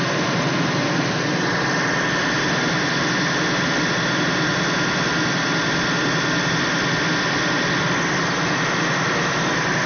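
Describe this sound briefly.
Massey Ferguson 1100's Perkins 6-354 six-cylinder turbo diesel running steadily after a cold start, with a steady high whine over the engine.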